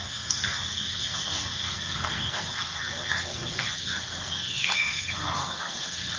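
Steady high-pitched insect chorus, with faint rustles of dry leaves and a sharp click about half a second in. A brief high squeak comes near the middle.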